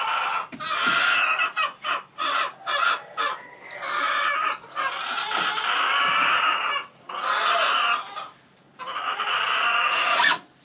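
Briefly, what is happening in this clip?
Chickens clucking and calling.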